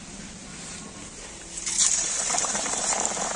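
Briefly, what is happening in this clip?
Hot vegetable oil sizzling and bubbling hard as rolled semolina pitha are dropped in to deep-fry.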